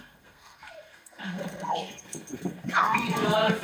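A dog whimpering, mixed with people's voices that grow louder about three seconds in.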